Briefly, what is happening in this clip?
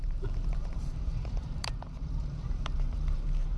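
Jeep's engine running at low speed, heard from inside the cab as it drives over rough dirt ground, with a few sharp knocks and rattles along the way.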